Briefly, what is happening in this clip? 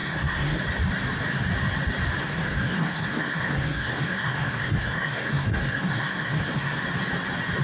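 A 12-volt DC rooftop air conditioner running on full power.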